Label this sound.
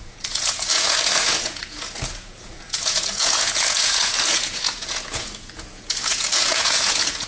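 foil wrapper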